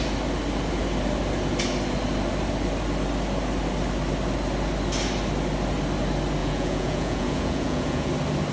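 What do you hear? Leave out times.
Calcium carbonate ball mill plant with its AMS6303 classifiers running: a loud, steady industrial hum of electric motors, belt drives and milling machinery.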